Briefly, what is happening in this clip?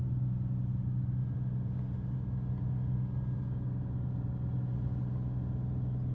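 An engine running steadily at constant speed aboard a boat, giving a loud, even drone.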